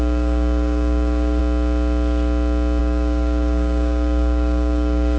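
Steady electrical mains hum with a ladder of evenly spaced overtones, unchanging throughout.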